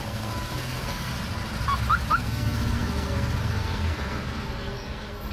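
Street traffic ambience: a low rumble of passing vehicles that swells from about one to four seconds in, with three short rising chirps about two seconds in.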